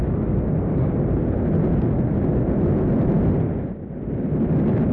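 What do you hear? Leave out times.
Rocket launch: a faint low hum.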